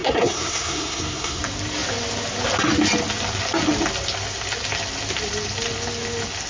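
Potatoes sizzling steadily in hot oil in an aluminium kadai, with a few sharp metal clanks as the lid is taken off and a metal spatula knocks against the pan.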